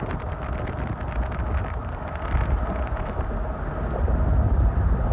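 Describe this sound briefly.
Steady running noise of a moving vehicle, with scattered clicks and knocks.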